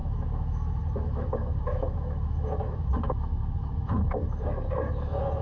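Pickup truck engine running low and steady as it slowly tows a portable sawmill, with scattered knocks and clunks throughout.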